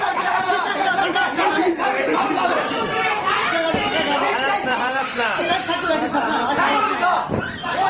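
Several men shouting over one another: cornermen calling instructions to grappling fighters, mixed with crowd chatter in a hall, with a couple of short low thumps about halfway through and near the end.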